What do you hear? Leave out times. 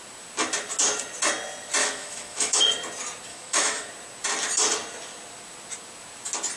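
Parrotlet clambering on the wire cage bars with its feet and beak, making clusters of clicks and metal rattles in several bouts. It avoids perching and hangs on the cage sides for support.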